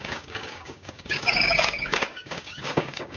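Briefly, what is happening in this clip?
Cardboard shipping box being torn open by hand: a run of sharp rips and rustles as the flaps and packing tape are pulled back and the packing inside is handled.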